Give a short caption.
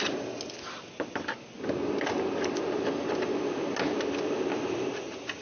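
Plastic push clips being pried out of the top of a car grille with clip removal pliers: a scatter of sharp clicks and snaps, some in quick runs, others spaced out. A steady low hum comes and goes in several stretches between them.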